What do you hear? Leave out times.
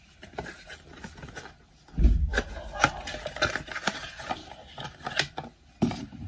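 A cardboard box being opened by hand and a beer glass taken out: rustling, scraping and clicks of handling.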